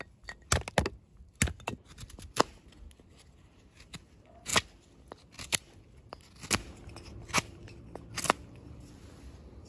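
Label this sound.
hatchet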